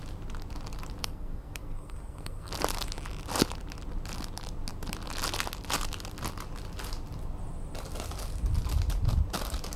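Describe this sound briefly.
Clear plastic bags and wrappers crinkling in irregular bursts as they are handled and turned over.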